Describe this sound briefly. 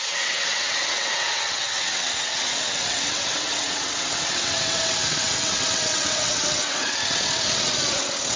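Corded electric drill driving a 2½-inch hole saw through PVC pipe. The motor runs steadily, its pitch sagging and recovering as the saw cuts.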